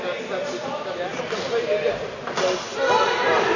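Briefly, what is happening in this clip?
Indoor hockey being played in a sports hall: sharp knocks of sticks on the ball and the ball striking hard surfaces, echoing, with players' shouts.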